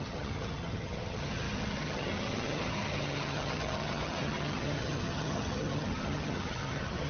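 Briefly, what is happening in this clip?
Road traffic: cars driving past across the crossing, with tyre and engine noise.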